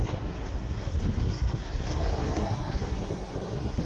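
Wind buffeting an action camera's microphone: a loud, steady low rumble, with a few brief bumps in the first two seconds.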